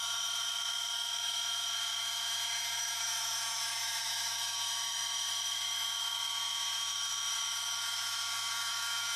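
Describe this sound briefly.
Home-built oil friction-test rig running under load: an electric motor spins a shaft against a metal test sample pressed on by a 1 kg weighted lever, metal rubbing on oil-lubricated metal. It makes a steady low hum with a constant high-pitched whine over it.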